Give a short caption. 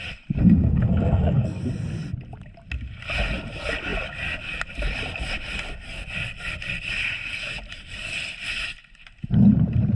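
Underwater hull scrubbing heard on a diver's camera.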